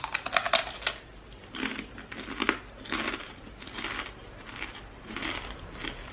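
Crispy fried chicken skin being bitten and chewed. A quick run of crackling crunches comes in the first second, then chewing crunches come about once every three-quarters of a second.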